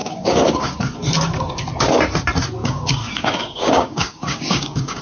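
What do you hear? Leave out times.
Two people eating rice and curry by hand: close-up chewing and lip-smacking, a steady run of irregular wet clicks, with fingers working rice on steel plates.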